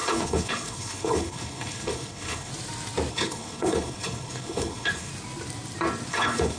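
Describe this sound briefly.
Wooden spatula stirring and scraping chopped garlic, onion and chillies frying in a little oil in a metal pan, with irregular knocks of the spatula against the pan over a low steady sizzle.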